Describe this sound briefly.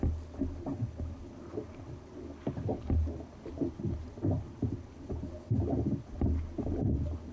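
Small waves slapping against a fishing kayak's hull in an uneven, continual run of splashes and knocks.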